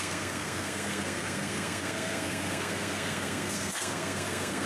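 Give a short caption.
Steady low drone of vehicle engines climbing the mountain road.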